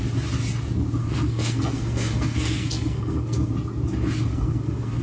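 A steady low hum with faint, scattered clicks and light knocks over it.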